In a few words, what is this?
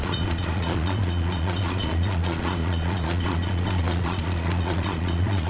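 crossing bell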